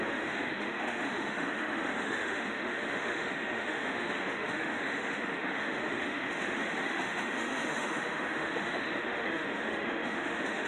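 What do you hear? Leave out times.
Freight train of loaded tank cars rolling past: a steady, loud noise of steel wheels running on the rails.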